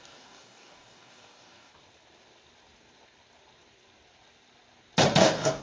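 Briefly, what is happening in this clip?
Beaten eggs sizzling in a hot buttered frying pan, the sizzle dying away gradually as the eggs settle.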